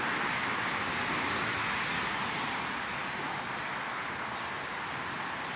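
Mercedes E63 AMG S's twin-turbo V8 idling steadily at its exhaust tips, with no revving.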